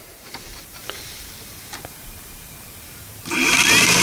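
A 12-volt electric motor, run straight off a 40-watt solar panel, starts about three and a half seconds in as its wires are connected, then runs unloaded with a steady hum and a high whine. A few faint clicks come before it.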